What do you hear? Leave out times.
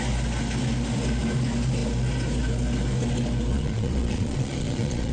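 Small-block 350 ZZ4 V8 running through headers and a dual exhaust, idling steadily.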